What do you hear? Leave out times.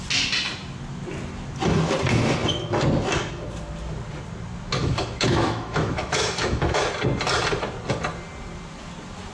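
Hand tools clanking and knocking on the steel mount of an ATV snow plow while working a pin that was frozen solid. The hits are irregular.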